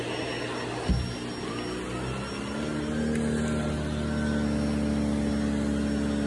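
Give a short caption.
Vacuum cleaner switched on and spinning up with a rising whine.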